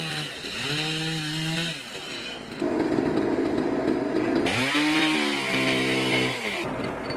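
Two-stroke chainsaw revving in several throttle bursts, its pitch rising and holding each time, with a rougher, noisier stretch between the bursts.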